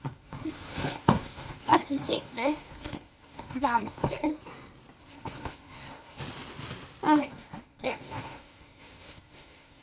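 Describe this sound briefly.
Plastic shopping bags rustling and crinkling as items are handled and dug through, with small knocks and short mumbled bits of voice between.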